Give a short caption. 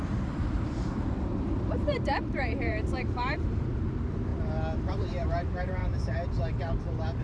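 Boat motor running steadily under way, a continuous low rumble mixed with wind and water noise. A few short stretches of indistinct voices come through it.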